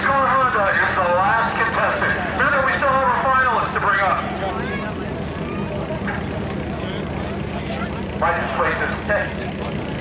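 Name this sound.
race car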